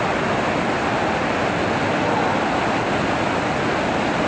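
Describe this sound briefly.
Water pouring over a low weir into churning white water: a steady rushing noise with no breaks.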